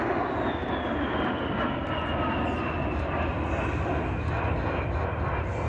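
Twin General Electric TF34 turbofan engines of an A-10 Thunderbolt II flying a high-G turn: a steady, loud jet roar with a high whine that slowly falls in pitch.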